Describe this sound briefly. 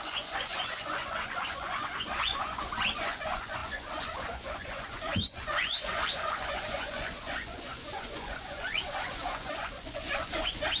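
Several guinea pigs wheeking: repeated rising, whistle-like squeals.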